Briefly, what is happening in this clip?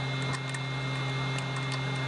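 Hot air rework gun's fan blowing steadily in its cool-down, an even whirring hum with a strong low drone. A few faint ticks of small parts being handled sound over it.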